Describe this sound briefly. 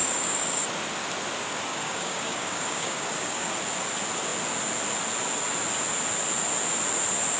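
Steady rushing of a muddy river flowing past the bank, an even wash of water noise, with a thin high steady whine above it.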